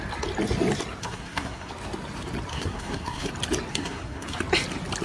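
An English bulldog drinking straight from a drinking-fountain spout: water running and splashing around its mouth, with irregular wet slurping clicks.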